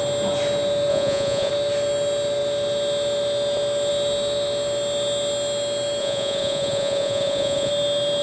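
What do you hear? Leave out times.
Dough trough hoist's electric drive running steadily as it lifts the trough, a constant hum with a steady whine.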